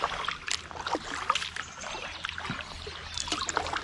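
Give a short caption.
Kayak paddle strokes: the blades dipping in and water dripping and trickling off them in small irregular splashes, over a low steady hum.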